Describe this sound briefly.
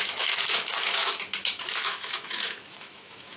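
Baking paper rustling and crinkling in irregular bursts as hands press pastry dough into a parchment-lined multicooker bowl and straighten the paper strips.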